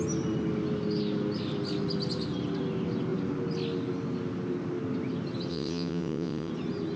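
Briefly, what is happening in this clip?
Outdoor warning siren winding down after a test, its chord of tones slowly falling in pitch and fading. Birds chirp over it throughout.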